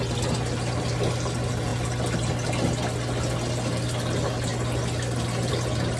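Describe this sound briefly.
Small decorative water fountain trickling and splashing steadily, with a steady low hum underneath.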